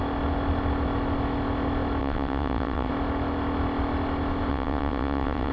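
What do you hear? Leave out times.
Honda C70's small four-stroke single-cylinder engine running through an aftermarket banana-type ("pisang") exhaust as the motorcycle cruises. The exhaust note holds a steady pitch.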